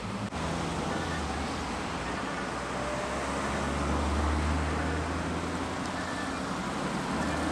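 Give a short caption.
Road traffic noise: motor vehicle engines humming and passing.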